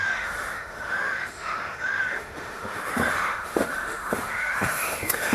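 A crow cawing over and over, about one call a second. Several short knocks and bumps come in the second half.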